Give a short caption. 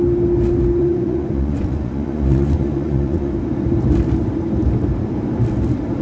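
Road and engine noise of a truck driving at highway speed, heard from inside the cab: a steady rumble with a held hum that drops out and returns a few times.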